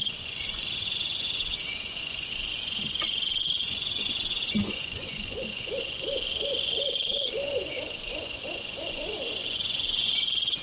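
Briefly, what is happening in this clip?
Night insects chirping in several overlapping, evenly repeating rhythms.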